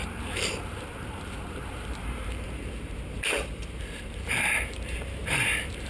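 A man breathing hard after running, with short voiced exhales about once a second starting past the halfway point, close on a chest-mounted microphone over a steady low wind rumble. One sharp click about three and a half seconds in.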